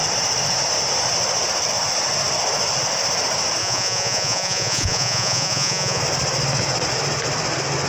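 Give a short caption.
Insects droning in one steady high-pitched tone.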